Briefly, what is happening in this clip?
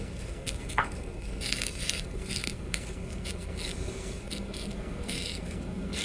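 Low, steady sound of a lit gas stove burner heating a small steel pot of water.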